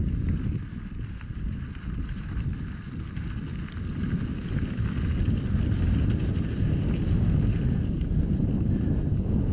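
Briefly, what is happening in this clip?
Wind buffeting the microphone of a camera on a moving mountain bike: a heavy, gusting rumble, with a fainter hiss of the tyres rolling over dirt and gravel.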